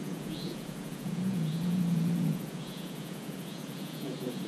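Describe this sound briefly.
Open-hillside nature ambience: insects give a fast, steady pulsing buzz and birds chirp briefly several times.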